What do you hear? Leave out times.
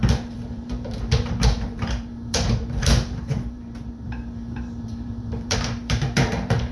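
Metal wire dish-drying rack clattering and clicking irregularly as its parts are handled and set down on the counter.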